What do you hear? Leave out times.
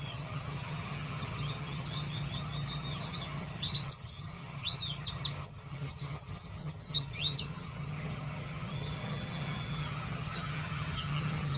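Caged white-eye (pleci) singing.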